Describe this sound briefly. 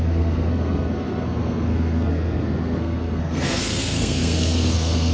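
Ichibata 2100 series electric train (ex-Keio 5000 series) standing at the platform, its onboard equipment giving a steady low hum.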